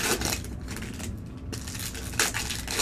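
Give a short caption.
Trading cards rustling as they are handled and stacked by hand, in two bursts.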